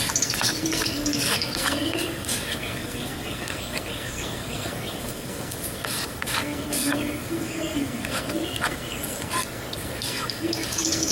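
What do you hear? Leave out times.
Songbirds singing outdoors in light rain.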